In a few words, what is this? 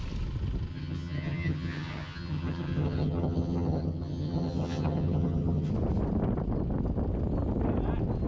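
winch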